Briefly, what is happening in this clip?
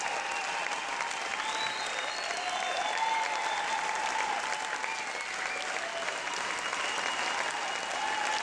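Concert hall audience applauding: dense, steady clapping throughout, with voices cheering and calling out above it.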